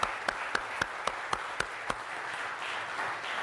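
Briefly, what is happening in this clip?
Audience applauding.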